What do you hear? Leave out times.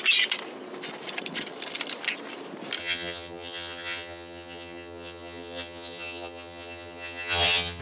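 Stainless-steel wood stove parts being handled.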